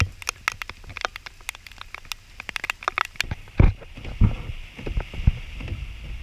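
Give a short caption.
Heavy rain, with many irregular sharp drops splattering close to the microphone.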